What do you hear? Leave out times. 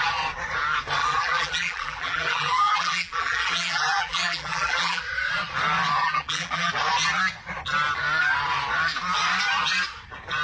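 A flock of white domestic geese honking almost without a break, many calls overlapping.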